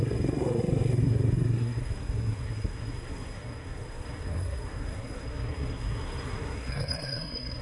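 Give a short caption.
City street traffic.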